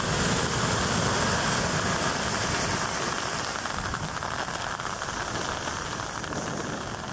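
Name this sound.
ocean surf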